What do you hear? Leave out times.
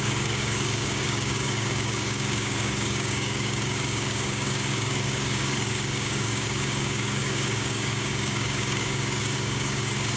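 Supermarine Spitfire's Rolls-Royce Merlin V12 engine running at a steady cruise in flight, a continuous even drone that holds level throughout.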